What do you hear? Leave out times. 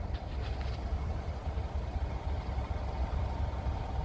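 Diesel locomotive's engine running steadily with a low rumble as the locomotive moves slowly along the track.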